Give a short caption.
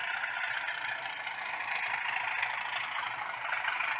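Model train, a diesel locomotive with coaches, running along the track, its wheels clattering over the rails with a whirring rattle.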